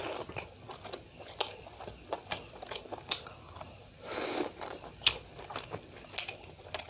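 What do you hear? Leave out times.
A person chewing and biting mouthfuls of chicken curry and rice eaten by hand, close to the microphone: an irregular stream of short mouth clicks and smacks, with a few louder ones.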